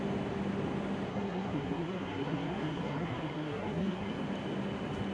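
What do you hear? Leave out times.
A stationary E7 series shinkansen standing at the platform with doors open, its onboard equipment giving a steady low hum and a thin high whine.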